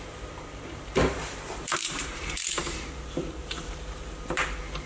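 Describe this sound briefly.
About six sharp metallic clacks, spread unevenly, as hand tools and engine parts are picked up and set down on a workbench. A torque wrench is among the tools being handled.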